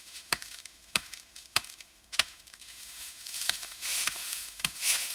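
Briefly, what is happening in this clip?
Large fixed-blade knife, an ESEE-5, chopping into a small green tree trunk.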